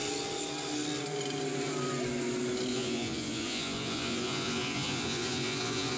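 A pack of dirt-track racing go-karts at full revs, several engine notes overlapping and shifting in pitch as the karts race round the oval.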